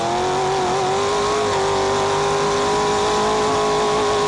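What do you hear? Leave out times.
Chevy truck's LS1 V8 demolition-derby engine, heard from inside the cab through its hood-mounted upright exhaust pipes, revving up and falling back again and again as the truck maneuvers.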